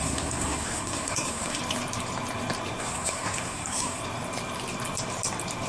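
Cats licking lickable treat paste from a squeeze tube: faint, irregular wet licking clicks, with one slightly louder click about five and a half seconds in.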